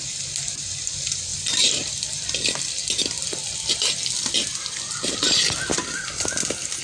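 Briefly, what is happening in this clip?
Sliced onions sizzling in hot oil in a clay pot, a steady frying hiss.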